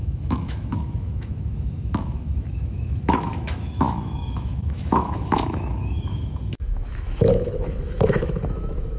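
Rubber handball striking a concrete wall and court floor during a rally: a string of sharp smacks, each with a short ringing ping. Two louder, lower-ringing hits come near the end.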